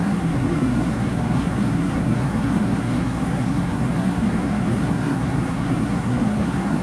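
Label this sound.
hum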